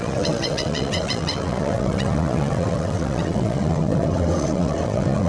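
Black-necked stilt calling in flight: a quick run of short calls, about five a second, lasting under two seconds near the start, then a couple of single notes, over a steady low rumble.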